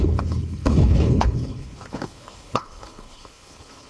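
Two heavy thuds with a low rumble, the second just under a second after the first, followed by a few lighter knocks.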